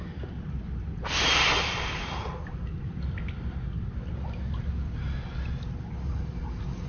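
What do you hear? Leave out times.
Hands working in shallow creek water among rocks.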